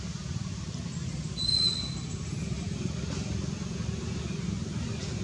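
A steady low rumble, with one short high-pitched chirp about one and a half seconds in.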